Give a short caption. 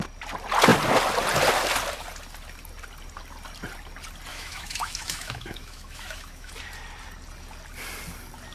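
Bath water splashing as someone gets into a wooden bathtub.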